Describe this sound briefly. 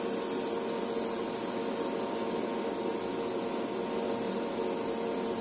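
Electric motor load drawing power from a 60 V lithium-ion battery pack under a discharge test: a steady mechanical whir with a constant hum and a high hiss, unchanging throughout.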